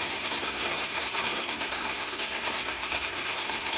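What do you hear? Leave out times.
Table saw blade cutting into a spinning teak post, turned by a cordless drill on a table-saw lathe jig.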